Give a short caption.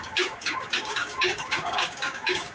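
Mechanical clock ticking faintly in a quick, steady rhythm.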